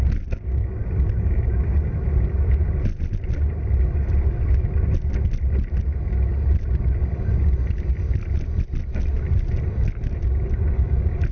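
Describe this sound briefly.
Wind buffeting the microphone of a bicycle-mounted action camera while riding, a heavy low rumble with tyre noise on asphalt and frequent small rattles and clicks.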